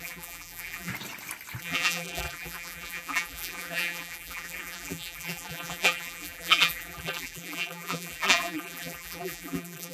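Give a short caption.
Meltwater dripping and trickling inside a snow tunnel, with the hiss of running water under the snow. Over it come scattered clicks and scrapes of boots and ice axes on wet rock as people scramble through.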